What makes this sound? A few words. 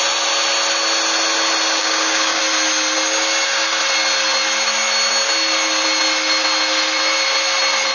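router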